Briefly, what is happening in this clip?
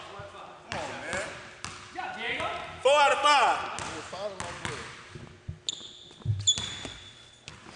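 Basketballs dribbled on a hardwood gym floor, many sharp bounces echoing in a large hall, with indistinct voices throughout.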